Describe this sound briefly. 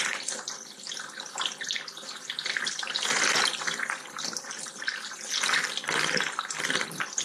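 Water trickling steadily over the rocks of a small backyard pond waterfall.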